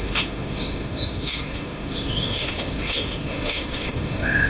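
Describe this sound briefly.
Hand pruning shears snipping tomato stems: a run of sharp, irregular clicks, some coming in quick pairs. Birds chirp behind.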